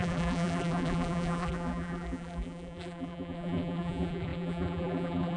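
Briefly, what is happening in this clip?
Heavy diesel engine running steadily at idle.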